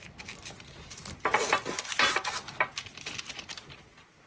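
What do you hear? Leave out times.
Light crinkling, tapping and rustling from hands dabbing a sponge over a silicone doll lying on paper and plastic.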